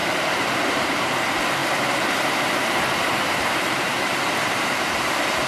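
Steady rush of surf as small waves wash up a flat sandy beach.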